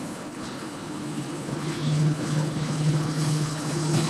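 KONE EcoDisc gearless lift machine humming steadily as the car travels between floors. The hum comes in about a second in and grows a little stronger about two seconds in.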